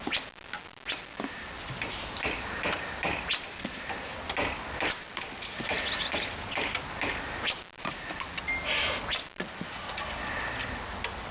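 Irregular sharp clicks and light knocks, roughly one or two a second, as pieces of cut vine and a light shashka are handled.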